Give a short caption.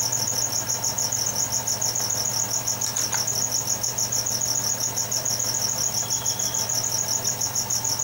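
Crickets chirping in a steady, fast-pulsing high trill, over a faint steady low hum.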